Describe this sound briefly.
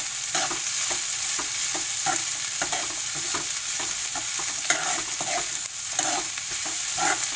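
Shredded cabbage, capsicum and onion sizzling in hot oil as they stir-fry in a kadhai on high flame, with a steel spatula scraping and tapping against the pan in repeated strokes.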